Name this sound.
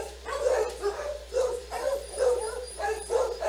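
dog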